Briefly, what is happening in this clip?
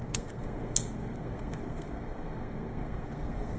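Crab leg shells being cracked and snapped apart by hand, with sharp cracking clicks scattered throughout.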